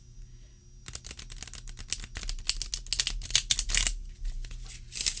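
A new Robin Wood tarot deck being riffle-shuffled: a rapid flutter of card edges flicking past each other, starting about half a second in and lasting some three seconds, then a second short burst near the end. The stiff new cards come off in chunks rather than one by one.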